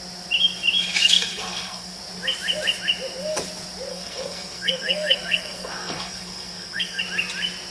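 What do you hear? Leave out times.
Northern mockingbird singing at night, repeating each phrase several times before switching.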